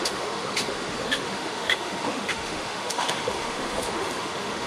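Steady rush of a flowing jungle stream, with sharp ticks scattered through it about every half second.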